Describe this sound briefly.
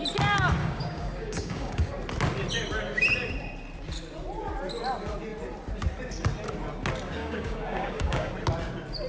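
Basketball bouncing on a hardwood gym floor, with players' voices, all echoing in a large hall.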